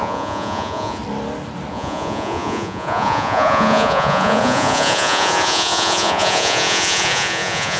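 Drift car's engine revving up about three seconds in, then tyres squealing through a long slide for several seconds.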